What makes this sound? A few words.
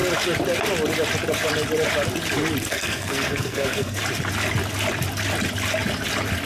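water pump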